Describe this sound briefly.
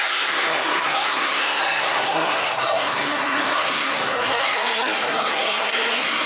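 Formula Drift car engine at high revs while drifting, with tyres skidding and squealing.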